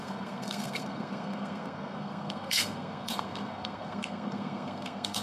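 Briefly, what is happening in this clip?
Plastic screw cap being twisted off a bottle of red soft drink.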